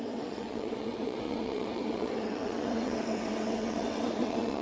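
Electric stand mixer's motor running steadily with a constant hum as its dough hook kneads dough in the bowl.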